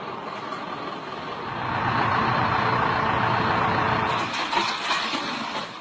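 Tipper truck's engine running, louder for a couple of seconds while the dump bed is raised to tip asphalt. It is followed near the end by short scrapes and knocks as the asphalt is spread around a manhole.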